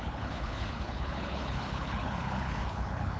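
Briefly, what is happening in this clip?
Boeing 777-300ER's twin GE90 turbofans at takeoff thrust, a steady low rumbling jet noise heard from behind as the airliner rolls away down the runway.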